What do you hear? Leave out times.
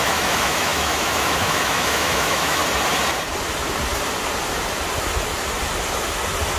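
Waterfall pouring into a plunge pool: a steady rush of falling water.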